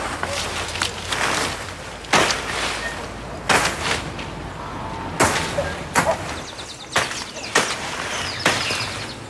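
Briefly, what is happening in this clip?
Cutlass (machete) chopping through weeds and plant stems.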